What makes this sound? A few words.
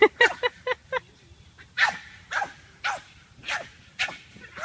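dog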